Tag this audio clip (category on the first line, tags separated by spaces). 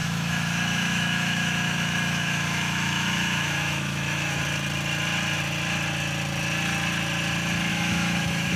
Sound effects > Other mechanisms, engines, machines
engine motor rev shutoff start